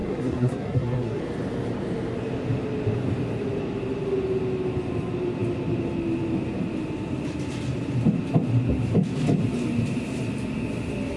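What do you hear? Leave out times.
Seibu Railway electric commuter train running, heard from inside the car: a steady rumble of wheels on rail.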